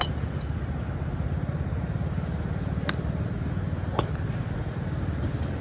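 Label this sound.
golf club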